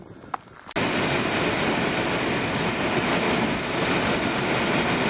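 Steady road and wind noise from a vehicle driving along a highway, cutting in suddenly about a second in.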